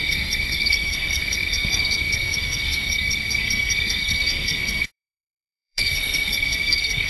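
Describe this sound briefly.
Night insect chorus.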